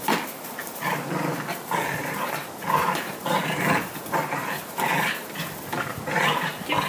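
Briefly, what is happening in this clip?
Small dog growling in short, rough bursts, over and over, while playing tug on a flying disc. A few sharp clicks cut in.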